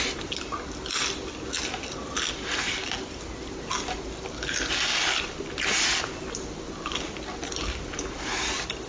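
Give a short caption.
Close-miked biting and chewing of crispy truffle fries: sharp crunches at irregular intervals.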